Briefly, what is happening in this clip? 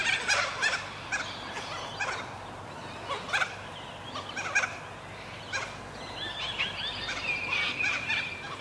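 A flock of white cockatoos calling, many harsh screeching squawks overlapping and repeating, some of them loud.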